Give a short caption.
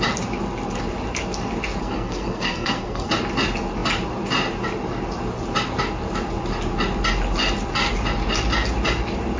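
Cats eating from bowls.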